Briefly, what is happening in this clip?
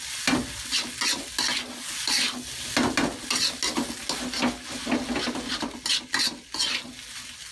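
Metal spatula scraping and clattering against a wok in quick, irregular strokes as fried rice is stir-fried, over a steady sizzle of the rice frying.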